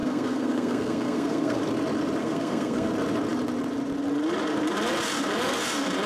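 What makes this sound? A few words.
race car engine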